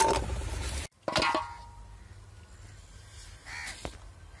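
Two sharp knocks, the second followed by a brief metallic ring, then a crow cawing once near the end.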